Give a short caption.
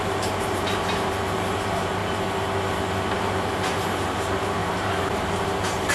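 A steady hum with several low tones, and over it a few light clinks of the metal model and the paste applicator against a stainless steel tray. The sharpest clink.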